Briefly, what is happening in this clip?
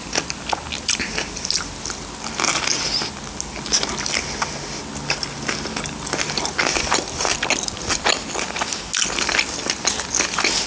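Close-up sounds of a person biting and chewing fresh rice-paper spring rolls filled with shrimp, avocado, cream cheese and carrot: wet chewing with many sharp, irregular crunches and clicks.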